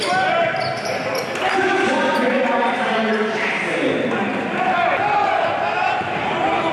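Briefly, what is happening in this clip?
Live basketball game sound in a large gym: a basketball bouncing on the hardwood court under a steady hubbub of indistinct voices that echoes in the hall.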